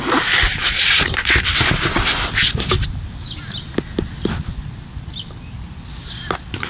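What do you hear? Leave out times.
A large dog rustling and crackling through tall, dry grass as it noses around for hidden treats.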